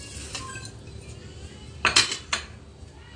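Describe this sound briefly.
Roasted whole spices and fried onions being tipped and scraped into a steel mixer-grinder jar: a few sharp metal clinks, with short swishes of the food sliding in.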